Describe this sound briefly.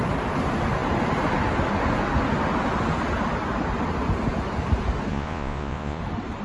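A vehicle passing on the street.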